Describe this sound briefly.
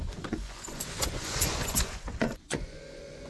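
Clicks and knocks of things being handled inside a Dodge minivan.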